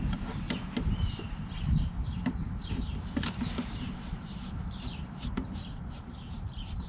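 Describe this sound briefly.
Hand screwdriver turning the Phillips screws of a Jeep tail light: scattered small clicks and scrapes of the tip in the screw heads over a steady low rumble on the microphone.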